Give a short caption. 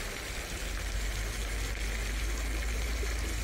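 Steady hiss of running water.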